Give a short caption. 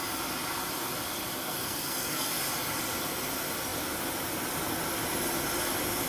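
Medical helicopter's turbine engine and rotor running up on the ground for take-off. A high turbine whine rises in pitch while the overall rotor noise grows steadily louder.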